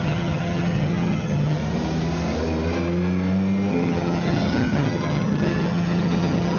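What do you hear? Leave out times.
Mitjet 2.0 race cars' Renault 2.0-litre four-cylinder engines revving and accelerating, several at once, their pitch rising and falling again and again.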